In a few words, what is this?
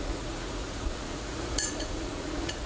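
kitchen utensils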